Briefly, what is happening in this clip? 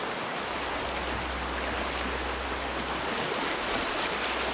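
Whitewater rushing over a rocky river shoal, heard up close from a kayak paddling through the rapid: a steady, even rush of water.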